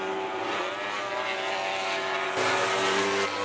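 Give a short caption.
MotoGP racing motorcycle engines, a Yamaha YZR-M1 crossplane inline-four among them, revving hard on track. The engine note climbs and drops again and again through gear changes.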